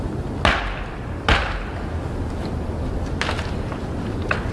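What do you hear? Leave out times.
Dead wood being broken for firewood.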